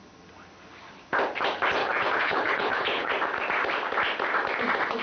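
Audience applauding, starting suddenly about one and a half seconds in and continuing at an even level.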